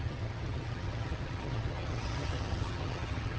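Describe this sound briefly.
Motor cruiser's engines running steadily underway, a low drone under a wash of wind and water noise.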